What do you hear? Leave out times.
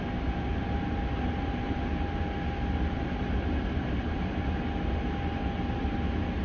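Inside a Hankyu 6300 series electric train car running at speed.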